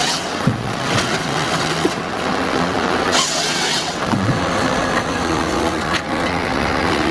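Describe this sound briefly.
Ponsse Ergo forest harvester's engine and hydraulics running steadily under load while the harvester head feeds and delimbs logs.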